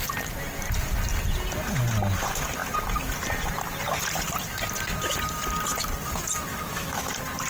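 Soft sloshing, trickling and dripping of soapy water in a plastic basin as hands rub and dip a pigeon, with scattered small splashes and drips.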